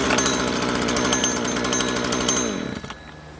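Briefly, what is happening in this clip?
Husqvarna 323L string trimmer's small two-stroke engine running and being revved with the throttle.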